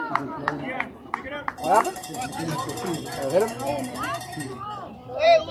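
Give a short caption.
Indistinct voices of players and spectators talking around a youth baseball field, with no clear words.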